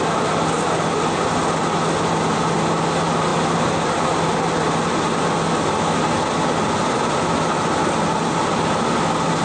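Kraft-paper slitting and rewinding machine running steadily: an even mechanical hum with one constant low tone.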